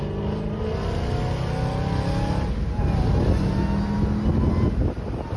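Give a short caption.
Dodge Hellcat's supercharged 6.2-litre V8 heard from inside the cabin, accelerating hard.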